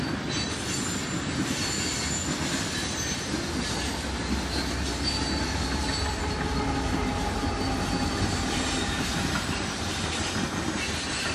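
Freight train rolling past with steady wheel-and-rail noise and thin, high wheel squeal. A deeper diesel rumble swells in the middle as mid-train locomotives go by.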